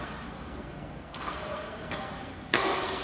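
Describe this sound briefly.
Badminton rackets striking a shuttlecock: four sharp smacks.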